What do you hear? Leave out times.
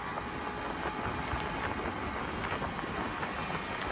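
Honda Spree scooter's 49cc two-stroke engine running at road speed, with wind rushing over the microphone.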